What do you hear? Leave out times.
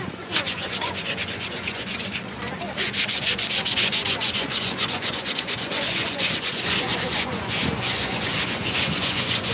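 Hand wet-sanding of car body paint: sandpaper blocks scrubbed back and forth over a wet, soapy panel by two people at once, a continuous run of quick rubbing strokes.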